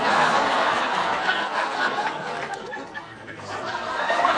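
A room full of people laughing, dipping briefly about three seconds in and then swelling again.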